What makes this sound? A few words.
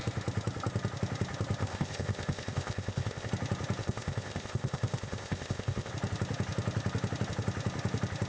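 motorcycle exhaust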